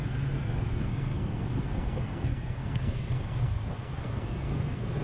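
Small engine of the motorbike or tricycle carrying the camera, running steadily while under way, with wind noise on the microphone.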